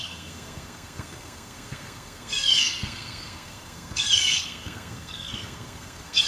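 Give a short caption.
Blue jay calling.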